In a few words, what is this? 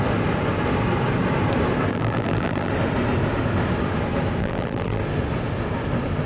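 steam locomotive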